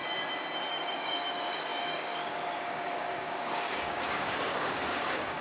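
Enshu Railway 1000 series electric train running, heard from inside the car at the gangway between cars: a steady rumble with a thin whine, then a run of clacks and rattles over the last two seconds.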